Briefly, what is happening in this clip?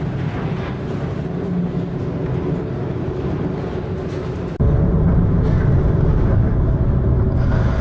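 Ship at sea in a heavy storm: a steady low engine drone under the noise of wind and breaking sea.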